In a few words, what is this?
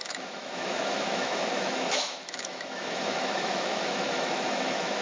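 rifle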